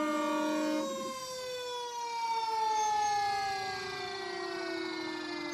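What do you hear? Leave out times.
Sirens of a police SUV and fire engines driving past.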